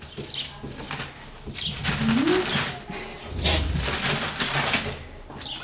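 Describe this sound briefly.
Newspaper lining the cage floor rustling and crinkling in several bursts as a cat paws at the sheets and a hand moves them.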